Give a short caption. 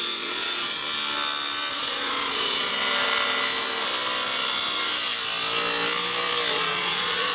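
Large AEG 18V brushless cordless angle grinder running under load, its abrasive cut-off disc grinding steadily through steel angle with a loud, continuous hiss.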